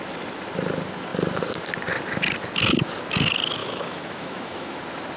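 A kitten right up against the camera microphone: fur rubbing and brushing over it with soft bumps and a few sharp clicks, the loudest knock a little after two and a half seconds in.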